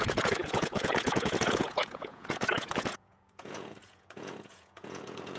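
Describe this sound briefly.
Small gas chainsaw's two-stroke engine running with rapid, uneven firing.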